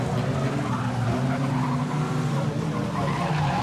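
Several 1600cc production saloon race cars racing round an oval, their engines running together in a loud, steady drone whose pitch wavers slightly.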